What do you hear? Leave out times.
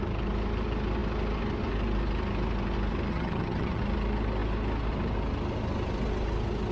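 1942 Fordson Model N's 4.4-litre four-cylinder engine, run on petrol/TVO, running steadily under the load of a two-furrow trailed plough.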